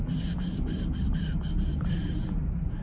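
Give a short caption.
Low, steady rumble of a diesel school bus idling.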